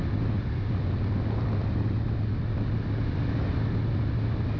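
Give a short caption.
Passenger launch's engine running steadily under way, a constant low hum, over the rush of wind and water.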